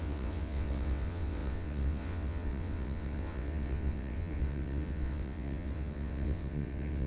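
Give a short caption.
Freight train cars rolling past close by: a steady heavy rumble of wheels on rail.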